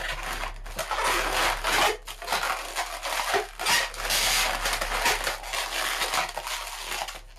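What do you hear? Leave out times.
Inflated latex modelling balloons rubbing against each other and the hands in irregular bursts as a twisted balloon figure is squeezed and shaped.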